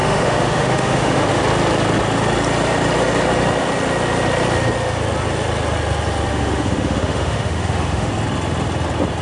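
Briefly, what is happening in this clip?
Honda motorcycle's engine running while riding along a road, its pitch rising and falling with speed, under steady wind and road noise.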